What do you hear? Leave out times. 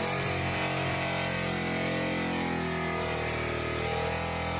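1970s Ford pickup's engine revved hard and held high through a burnout, its pitch wavering up and down as the rear tyres spin and smoke.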